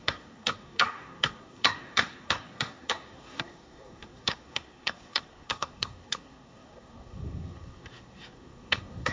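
A run of sharp taps, two to three a second for about six seconds, then a few more, from hand work on a pallet-wood chicken coop. Near the end a rooster starts crowing.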